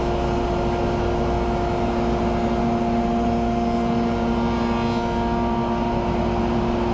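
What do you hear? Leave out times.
Powermatic shaper running steadily with its dust collector while a raised-panel cutter shapes the edges of a door panel fed past it. The result is a constant machine hum with several steady tones.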